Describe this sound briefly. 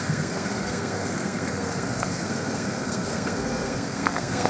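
HO-scale Rivarossi D245 model diesel locomotive running round a track oval: its small electric motor hums steadily and its wheels run on the rails.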